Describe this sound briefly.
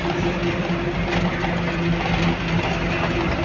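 Truck's diesel engine running steadily, heard from inside the cab.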